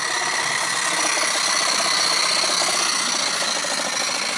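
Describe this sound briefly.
Coal-fired live-steam model locomotive with a vertical boiler running along garden-railway track, its small steam engine working steadily under load.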